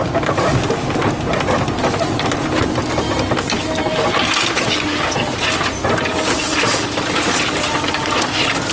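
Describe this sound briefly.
Off-road 4x4 crawling over a rough forest track, heard from inside the cabin: a low, steady engine hum under constant rattling and clicking of the body and loose gear over the bumps.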